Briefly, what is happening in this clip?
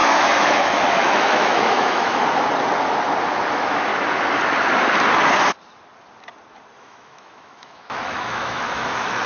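Car noise on a town street.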